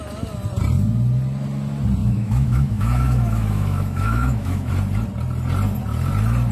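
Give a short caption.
An engine runs steadily.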